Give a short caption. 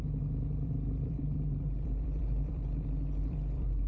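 Small outboard motor pushing an inflatable boat along under way.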